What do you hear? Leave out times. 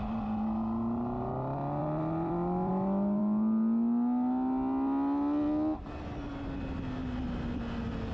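MotoGP racing motorcycle engine heard from on board at full racing speed. The engine note climbs hard under acceleration.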